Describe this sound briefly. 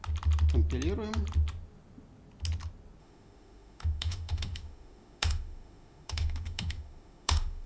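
Computer keyboard typing in short, irregular runs of keystrokes with dull thumps, as a shell command is typed into a terminal and entered.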